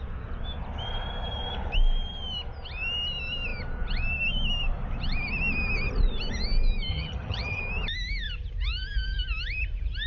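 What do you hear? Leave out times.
High, wavering coyote yelps and whines.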